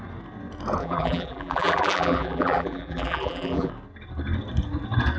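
Small pit bike crashing on grass: its engine note dies away, then scattered knocks and thuds, the loudest a sharp clatter about one and a half seconds in.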